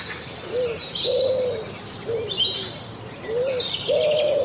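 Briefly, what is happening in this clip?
Birdsong chorus.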